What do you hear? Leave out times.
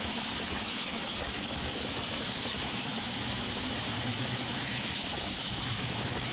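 Steady, fairly high-pitched running noise of an HO scale model train rolling along its track, wheels on rail and drive motor heard close up from a camera riding aboard the train.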